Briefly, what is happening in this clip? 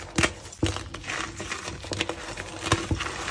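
Hands crushing and crumbling blocks of dyed gym chalk: a string of irregular crisp crunches and snaps, with a gritty crackle of powder between them.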